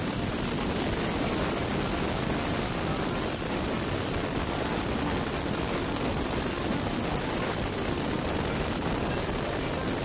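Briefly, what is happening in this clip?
Steady rush of wind buffeting a microphone held out of the window of a car driving at speed, with road noise underneath.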